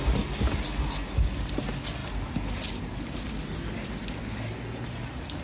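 Footsteps and handling noise of someone walking, with irregular light clicks and small rattles throughout.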